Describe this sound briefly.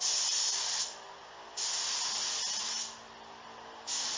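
Pro-Tek 4000 HVLP gravity-feed spray gun with a 1.3 nozzle spraying base coat: a steady hiss of air and atomised paint that starts and stops with each trigger pull. There are several short passes early on.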